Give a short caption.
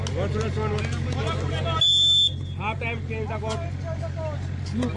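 Referee's whistle in a kabaddi match.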